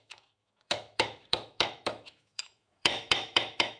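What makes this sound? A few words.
belt sander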